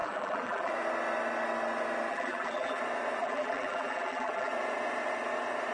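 Sence ESS Dual+ sound generator playing a simulated engine at steady revs through its speaker, with the RC truck's motor and gears whirring as the wheels spin in reverse.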